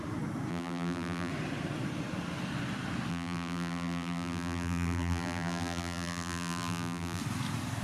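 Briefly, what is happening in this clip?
Steady low outdoor rumble with no animal calls.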